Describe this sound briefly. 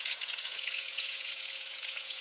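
Betel-leaf-wrapped minced pork rolls frying in oil in a wok: a dense sizzle with clicks of chopsticks turning the rolls.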